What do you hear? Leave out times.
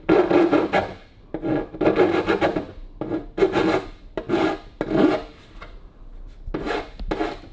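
Flat metal file rasping along the edge of a 1932 Lincoln KA's sheet-metal bonnet in a long series of strokes, metal finishing to tidy the edge and take down high spots.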